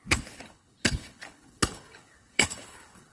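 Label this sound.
hoe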